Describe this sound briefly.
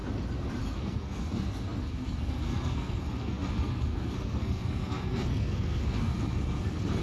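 Diesel-hauled work train passing at low speed: the locomotive's engine drones steadily while wheels click over rail joints.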